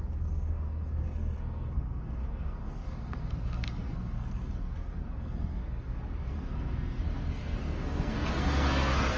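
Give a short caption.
Black-and-white cat meowing and purring while being stroked, over a steady low rumble.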